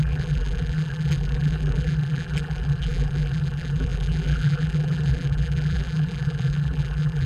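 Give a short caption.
Steady low hum inside a Boeing 777-200 cockpit while the airliner taxis after landing, its engines at idle.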